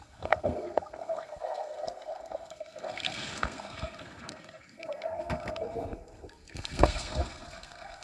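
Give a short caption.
Shallow seawater heard underwater through a camera's waterproof housing: muffled, irregular sloshing and gurgling that swells and fades.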